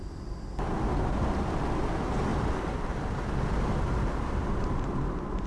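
Inside the cabin of a moving Audi A4 wagon: a steady rush of road and wind noise that jumps suddenly louder about half a second in and stays loud.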